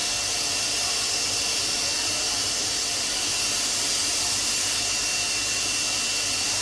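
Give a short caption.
Power saw running steadily while cutting a wooden jigsaw puzzle.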